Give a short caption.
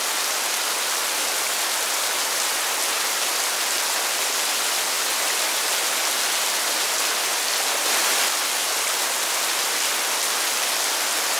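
Steady rain falling on pavement: an even, unbroken hiss of drops.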